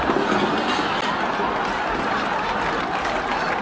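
Sitcom studio audience laughing and applauding, a steady dense crowd sound.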